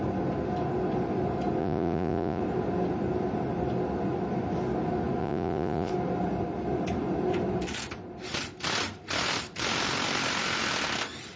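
Cordless impact wrench spinning an anti-seize-coated suspension bolt in and out to clean its threads: a steady mechanical noise for about eight seconds, then a few short trigger bursts and one longer run, a brief pause, and the noise starting again at the end.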